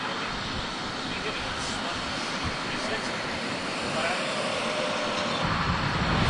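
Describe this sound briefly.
Road traffic passing on the highway.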